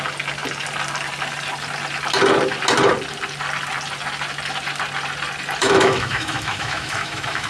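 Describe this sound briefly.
Chicken pakoras deep-frying in hot oil in a karahi: a steady bubbling sizzle.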